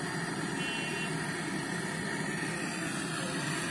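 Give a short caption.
Handheld gas-canister torch burning with a steady hiss as its flame heats a copper tube joint on a refrigerator compressor for brazing.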